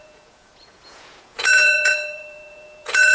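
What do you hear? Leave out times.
Level-crossing warning bell ringing in single, unevenly spaced strikes, about eight in all, while the crossing barriers come down.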